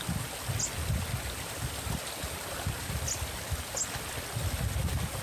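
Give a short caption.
A stream of running water with a low, surging rumble, over which an olive-backed sunbird gives about six short, high, thin chip calls, scattered singly and in a quick pair.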